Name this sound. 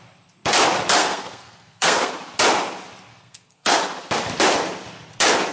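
revolver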